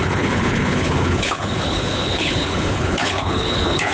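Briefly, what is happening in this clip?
Metal spatulas scraping and clanking against a large wok as fried rice is stirred and tossed, with several sharp clanks.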